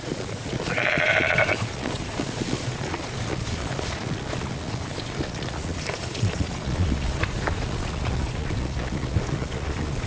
Another recording of Amy's sheep. In this recording you can hear us opening and closing the little trailer on the back of the quad bike, with hay for the sheep in it.